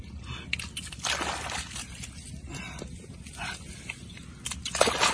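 Muddy water splashing and slapping in a shallow puddle as catfish thrash and are grabbed by hand, in scattered irregular hits with a louder splash about five seconds in. A few faint short squeaks are mixed in.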